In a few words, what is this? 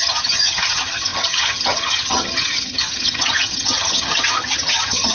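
frying oil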